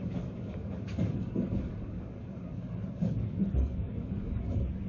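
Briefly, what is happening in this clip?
Streetcar running along its tracks, heard from inside the car.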